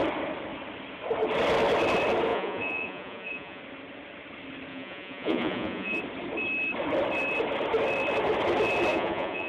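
Link-Belt excavator demolishing a thick-walled steel sphere: loud stretches of heavy machinery and metal-working noise that come and go, with a machine's backup alarm beeping about twice a second through the loud stretches.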